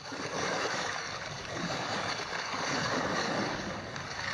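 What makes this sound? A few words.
waves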